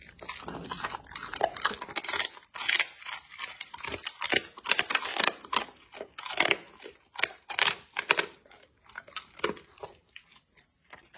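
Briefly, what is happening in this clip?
Labrador retriever chewing and crunching its food, dry kibble and chewy meat, in many irregular crunches and bites.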